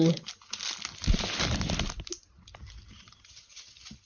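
Clear plastic food packaging crinkling as a wrapped cake is handled, with a single thump a little over a second in; the crinkling then turns faint and sparse.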